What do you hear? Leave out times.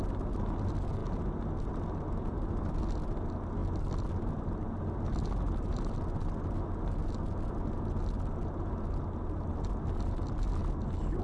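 Car on the move: steady engine and road noise, heavy in the low end.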